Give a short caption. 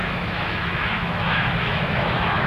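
Airbus A380 jet engines.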